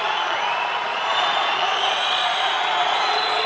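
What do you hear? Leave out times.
Spectators cheering swimmers on: a steady, dense wash of many voices with scattered shouts and whoops.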